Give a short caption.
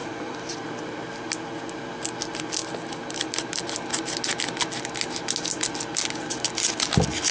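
A foil trading-card booster pack being handled and opened.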